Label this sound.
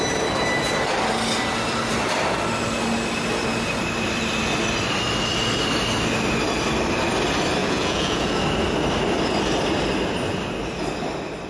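subway train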